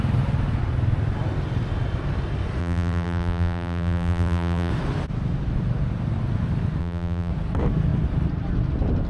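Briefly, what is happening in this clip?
Road traffic of motor scooters and cars passing close by, a steady loud wash of engine and tyre noise.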